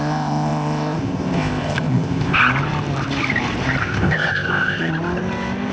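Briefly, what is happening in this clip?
Honda Civic hatchback's four-cylinder engine revving up and down through the corners of a tight slalom, its pitch rising and falling several times. Tyres squeal in several bursts.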